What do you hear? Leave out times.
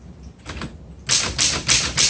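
1930 Corona Sterling manual portable typewriter being typed on.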